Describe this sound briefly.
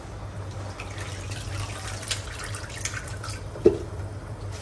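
Wet lettuce leaves being lifted out of a bowl of water and packed into a stainless steel pot: water dripping and splashing back into the bowl, with leaves rustling.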